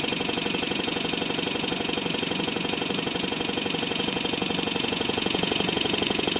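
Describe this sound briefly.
Stirling engine generator running steadily under load, with its fan spinning.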